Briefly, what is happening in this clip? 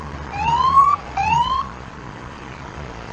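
Police siren sounded in short rising chirps, about a dozen in irregular groups, a few of them drawn out longer, over steady road and wind noise.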